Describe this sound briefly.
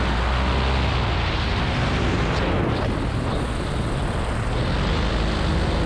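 Paramotor's two-stroke engine and propeller running continuously in flight, heard from the pilot's helmet with wind rushing over the microphone.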